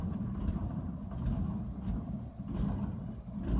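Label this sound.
engine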